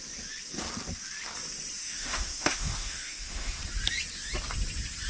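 Footsteps on a dirt path strewn with dry leaves, over a steady high insect drone and a few short bird chirps, with low wind rumble on the microphone from about halfway through.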